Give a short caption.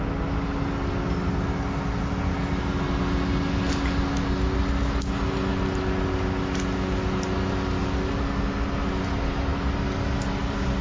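A crane's engine running steadily, with a constant low hum and a few light clicks and knocks over it.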